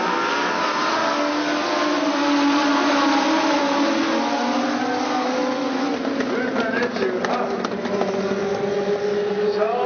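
A pack of Legends race cars running hard around the oval, their small motorcycle-derived engines overlapping with pitches that rise and fall as they pass. A few short clicks come about six and a half to seven and a half seconds in.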